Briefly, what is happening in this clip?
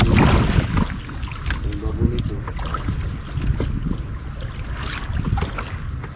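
Paddles dipping and splashing at the sides of a small wooden outrigger canoe, in uneven strokes, over a steady low rumble of wind on the microphone.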